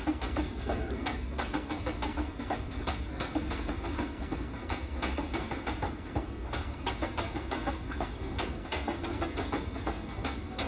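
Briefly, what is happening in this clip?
Freight train of covered goods wagons rolling past, steel wheels clattering over the rail joints in a dense run of clicks over a steady low rumble.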